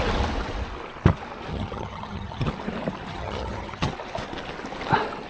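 Mountain stream rushing over rocks, fading down, with a few sharp clicks and a brief rising sound near the end.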